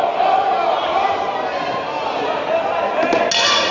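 Crowd murmur and chatter echoing in a large hall, then about three and a half seconds in a single sharp metallic ring: the ring bell starting the next round.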